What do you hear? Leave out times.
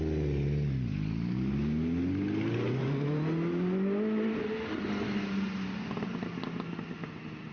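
Motorcycle engines accelerating hard.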